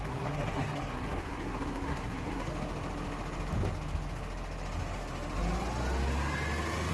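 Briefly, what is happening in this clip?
Diesel engine of an Iveco Acco side-loader garbage truck running while its hydraulic arm lifts and empties organics bins.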